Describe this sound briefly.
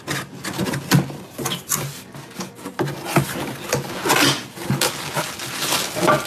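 Cardboard box being opened and rummaged through, with rubbing and rustling and scattered light knocks as the boxed glass dome and tray are handled.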